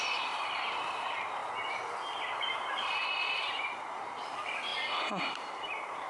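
Birds calling and singing over a steady background hiss. About five seconds in there is a brief sound that falls sharply in pitch, with a sharp click right after it.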